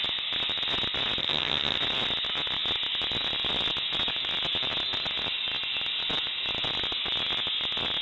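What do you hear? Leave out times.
Electric arc welding on steel: the welding arc crackling and hissing steadily with no breaks.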